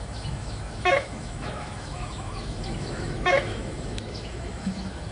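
A bird's short, sharp call, three times about two and a half seconds apart, over faint chirping and a steady low outdoor hum.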